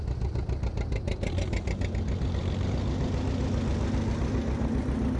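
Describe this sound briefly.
Antique farm tractors driving past one after another on gravel, their engines running with an even beat of exhaust pulses.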